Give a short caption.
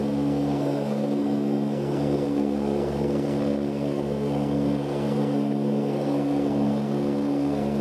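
Steady drone of an Ilyushin Il-18's turboprop engines and propellers in cruise, heard inside the cabin, its deep tones pulsing in a slow, regular beat.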